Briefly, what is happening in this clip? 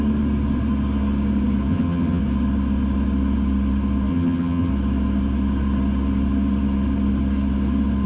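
Piston engine and propeller of a single-engine light aircraft in cruise, heard inside the cockpit: a loud, steady drone with a strong low hum that holds constant throughout.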